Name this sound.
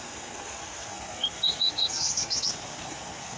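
white-eye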